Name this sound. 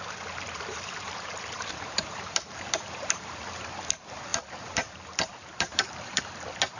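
hand saw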